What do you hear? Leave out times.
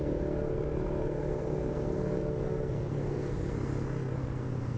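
BMW G310 RR's single-cylinder engine running steadily at cruising speed through an aftermarket exhaust.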